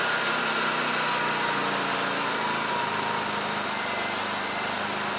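Honda EU2000i inverter generator's small single-cylinder four-stroke engine running on propane, a steady hum whose pitch drops a little about two and a half seconds in.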